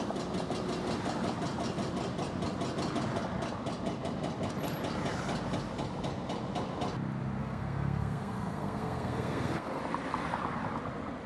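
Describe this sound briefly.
Excavator-mounted hydraulic breaker hammers pounding concrete in rapid blows over the steady running of the excavators' diesel engines.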